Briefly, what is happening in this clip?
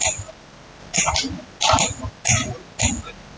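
Computer mouse clicking: a dozen or so short, sharp clicks at irregular intervals, some in quick pairs.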